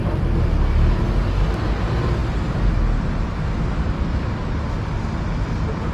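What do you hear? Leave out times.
City street traffic noise: a steady hum of engines and tyres.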